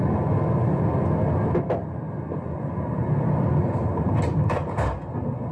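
Steady low vehicle rumble heard from inside a stopped RV, with a sharp click about one and a half seconds in and a few clicks and a knock near the end as the RV's side door is opened.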